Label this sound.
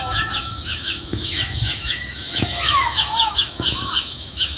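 sparrow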